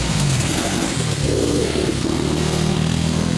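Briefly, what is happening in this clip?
Enduro dirt bikes riding past, engines revving.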